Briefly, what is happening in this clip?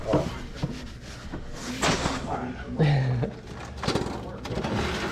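Rummaging and handling sounds: items being shifted and knocked about.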